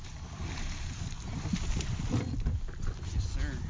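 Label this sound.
trolling motor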